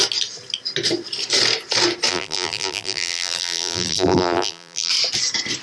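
Metal rotary cord setter rolled along the groove of a wooden screen-printing frame, pressing cord and polyester mesh into the notch: a quick series of rasping, rubbing strokes, with one louder, heavier rub about three and a half seconds in.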